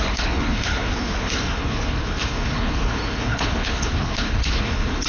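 Irregularly spaced sharp clicks, about a dozen, several bunched together near the end, over a faint steady low hum.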